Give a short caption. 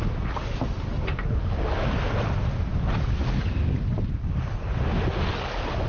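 Wind buffeting the microphone over the sea, with water washing and splashing along the boat's hull.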